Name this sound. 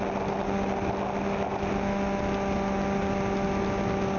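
model airplane motor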